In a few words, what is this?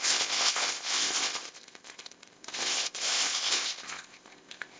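plastic bag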